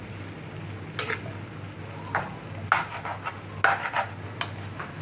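Metal fork scraping and clinking against a frying pan while stirring and tossing a stir-fry of petchay and fried tofu cubes: irregular strokes, bunched most closely in the middle and latter part, over a steady low hum.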